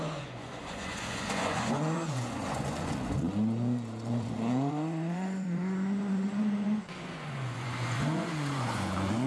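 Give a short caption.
Rally cars taking a gravel bend one after another, among them a Peugeot 306 and a Volvo saloon: the engines rev high, drop away at each lift or gear change and climb again, over and over, with the tyres scrabbling and spraying gravel.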